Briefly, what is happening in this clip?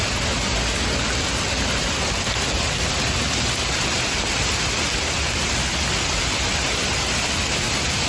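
Heavy thunderstorm rain pouring down in a steady hiss.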